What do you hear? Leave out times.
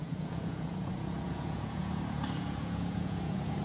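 Steady low engine drone throughout.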